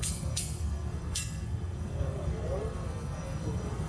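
A few sharp metallic taps in the first second and a half, a steel tool striking a glassblowing rod to knock the glass piece free, over the steady low rumble of a gas-fired glass furnace.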